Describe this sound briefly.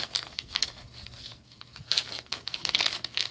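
Plastic crinkling and crackling as the thin plastic sleeve of an MRE flameless ration heater is handled and opened to take the foil entrée pouch, going on almost without a break with a few short lulls.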